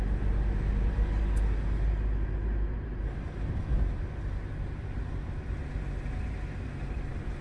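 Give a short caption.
A moving car's engine and road noise heard from inside the cabin: a steady low drone.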